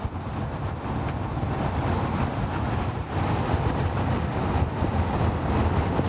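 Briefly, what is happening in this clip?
Steady road and wind noise from a campervan driving along a road, mostly a low rumble.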